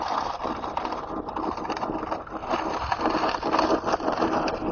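Garden-railway model diesel locomotives pushing a snow plow through snow on the track: a faint steady electric-motor hum under a continuous crackling and scraping of snow.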